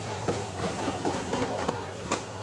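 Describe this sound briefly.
Mantisweight combat robots fighting inside a plexiglass arena: a steady mechanical drone of motors with many sharp knocks and clatters as the robots strike each other and the arena.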